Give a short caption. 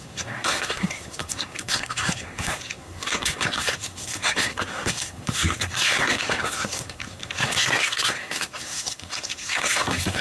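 Pages of a K-pop album's photo book being turned by hand, one after another.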